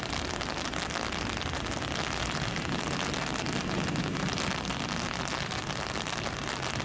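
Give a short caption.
Jet engines of a Boeing 737 at takeoff power.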